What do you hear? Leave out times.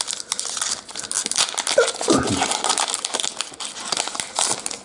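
Pokémon TCG booster packet being torn open by hand.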